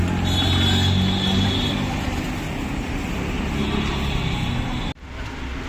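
Steady low rumble of street background noise, like passing traffic. It breaks off sharply for an instant near the end, then resumes.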